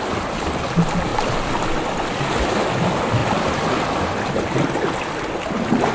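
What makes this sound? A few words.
waves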